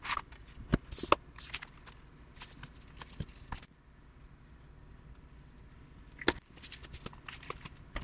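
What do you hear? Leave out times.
Scattered light taps, clicks and rustles of hands working at a bench, moving a glass sheet, small weights and a paper booklet cover and setting them down.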